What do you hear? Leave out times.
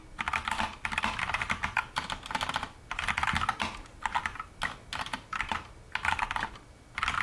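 Fast touch-typing on a Havit KB487L mechanical keyboard with linear red-style switches: a rapid, continuous run of key clacks at about 68 words per minute, broken by a few brief pauses.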